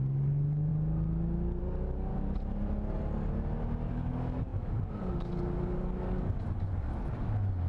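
Naturally aspirated Nissan 300ZX (Z32) VG30DE V6 in a hard second-gear pull. The revs climb steadily for about five seconds, drop with an upshift, climb briefly again, then settle to a steady lower note near the end.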